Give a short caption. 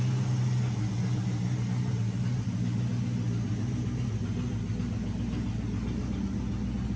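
Classic car's carbureted V8 idling steadily with a deep, even note.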